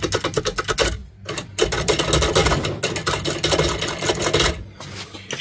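Decoder Topolino pick being rocked back and forth in a Dierre Neos lock cylinder under tension, clicking rapidly at about ten clicks a second. The clicking pauses briefly about a second in, resumes as denser rattling, and fades near the end.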